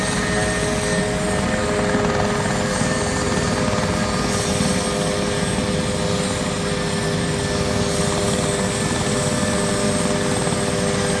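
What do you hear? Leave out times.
Navy Panther twin-turbine helicopter running on the ground: a steady turbine whine over the dense low rumble of the rotor.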